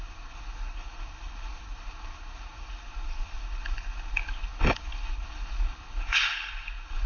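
A single sharp gunshot about six seconds in, with a short ringing tail, of the kind fired over a pointing dog in bird-dog training. Before it, only faint rustling and light steps through brush.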